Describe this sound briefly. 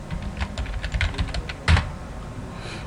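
Typing on a computer keyboard while a password is entered to log on to Windows: a few separate keystrokes.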